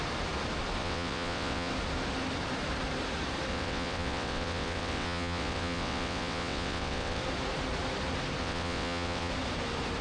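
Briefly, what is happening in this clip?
Steady rushing roar of a mountain waterfall and its cascades.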